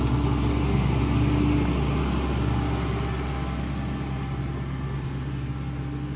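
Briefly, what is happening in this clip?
Kubota tractor's diesel engine running as the tractor drives about.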